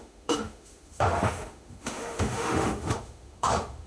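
Mug, spoon and coffee things knocking and clinking while coffee is made: several sharp knocks, with a longer scraping rattle in the middle.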